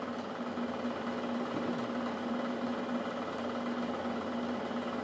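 Milling machine running steadily as it takes a cut under power feed, with a steady hum.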